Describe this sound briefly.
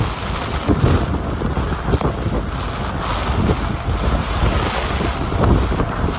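Severe thunderstorm microburst winds driving heavy rain. Strong gusts buffet the microphone in rough, uneven surges over a steady hiss of rain.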